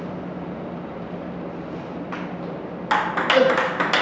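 Table tennis balls being fed and played in a multi-ball drill: after about three seconds of steady room hum with a couple of faint ball taps, a quick run of sharp clicks starts, several a second, as balls bounce on the table and are struck with bats.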